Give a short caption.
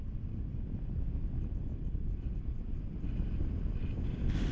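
Wind rushing over an action camera's microphone held out on a pole from a tandem paraglider in flight: a loud, steady low rumble.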